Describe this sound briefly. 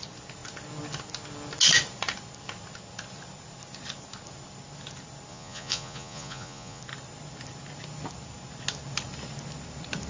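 Small plastic clicks and taps from a solar LED light's plastic housing as it is handled and its parts are fitted together.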